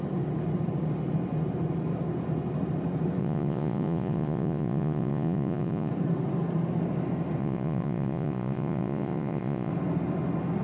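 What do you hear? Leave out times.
Volvo diesel engine of a 1997 Steyr SL 12 bus running steadily, heard from inside the passenger cabin as a constant low hum mixed with road noise. Faint clicks and rattles come now and then.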